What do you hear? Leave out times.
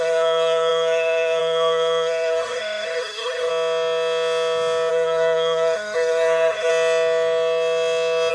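Federal Signal Model 7T outdoor warning siren sounding the Alert signal: one loud, steady, unwavering tone made of two pitches sounding together, with no rise or fall.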